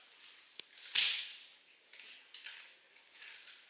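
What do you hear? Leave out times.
Hard plastic toy balls on a ring clacking and rattling against a tile floor as a puppy mouths and shoves the toy: several sharp clatters.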